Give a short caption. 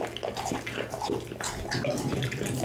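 A pit bull eating raw food close to the microphone: a dense run of wet chewing, smacking and licking sounds.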